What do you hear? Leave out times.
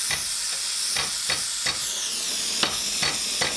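Gas torch flame hissing steadily as it heats a metal rod red-hot in a bending jig.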